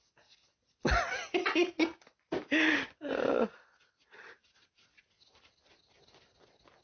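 People laughing in a few short, breathy bursts between about a half and three and a half seconds in. Then only faint small ticks and scrapes.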